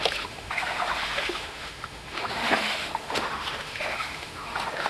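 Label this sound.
wading footsteps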